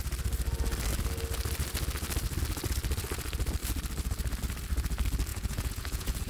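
Footsteps crunching through dry leaf litter and twigs, a dense irregular crackle over a low rumble from body movement against the chest-mounted camera. A short bright burst comes right at the end.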